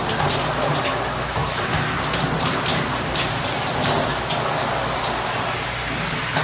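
Shower running: water spraying down and pattering onto the shower floor and glass, a steady hiss full of small drop splashes.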